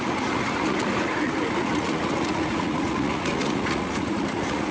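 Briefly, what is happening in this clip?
Miniature railway train running: a steady rumble and rattle of wheels on the track, heard from aboard.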